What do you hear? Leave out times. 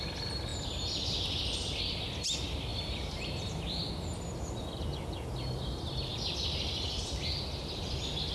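Woodland ambience: birds singing in repeated short phrases over a steady low background noise.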